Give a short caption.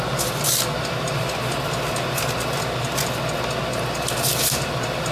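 Scattered short clicks and scrapes of kitchen utensils handling food, over a steady low hum.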